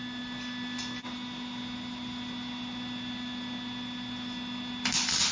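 Steady electrical hum, then about five seconds in an arc welder strikes and the arc crackles loudly.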